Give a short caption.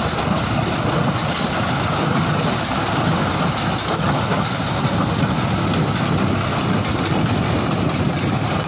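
Tractor engine running with a PTO-driven New Holland small square baler working behind it, the machine clattering steadily as it picks up and bales dry sugarcane leaves.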